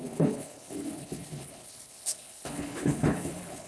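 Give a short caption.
Kitchen tap running into a sink as polish is rinsed off a sterling silver piece, with several sharp knocks and clatters of the metal against the sink.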